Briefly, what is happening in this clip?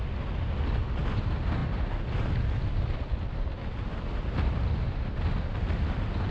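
Wind buffeting a GoPro's microphone as a mountain bike rolls along a dirt trail, with a few brief knocks and rattles from the bike over rough ground.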